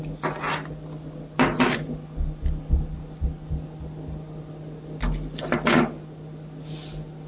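Handling noises as the Park Tool TM-1 spoke tension meter's plastic conversion card, with its bead chain and spoke gauge, is picked up and laid back on the paper instruction sheet: a few rustles and small knocks and clinks, the sharpest about five and a half seconds in.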